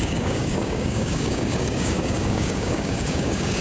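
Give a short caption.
Steady rumble of a moving vehicle at road speed, heard from inside it: engine, tyre and wind noise running evenly.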